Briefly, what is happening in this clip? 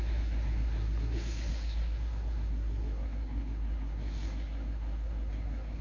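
Diesel engines of heavy tractor-trailer trucks idling with a steady low rumble.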